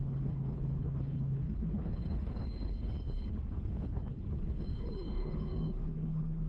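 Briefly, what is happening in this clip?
Light helicopter in flight heard from inside the cockpit: a steady engine and rotor drone.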